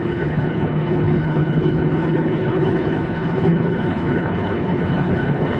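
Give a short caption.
Jet engine noise inside the cabin of a Boeing 737-800 taxiing, heard at a window seat over the wing: a steady whine made of several held tones.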